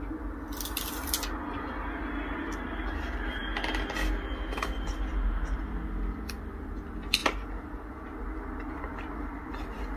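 Cardboard test-kit box being folded and handled, with paper rustles and a sharp click about three quarters of the way in, over a steady low room hum.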